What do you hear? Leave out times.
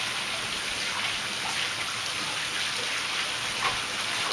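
Water spilling from the raised spa into the pool, a steady splashing patter.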